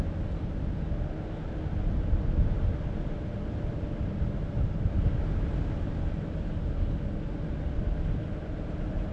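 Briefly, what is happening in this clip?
Car driving slowly, a steady low rumble of road and engine noise with a faint steady hum, rising and falling only slightly.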